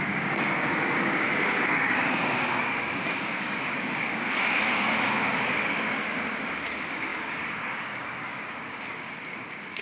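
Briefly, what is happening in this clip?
Cars driving past on a wet road.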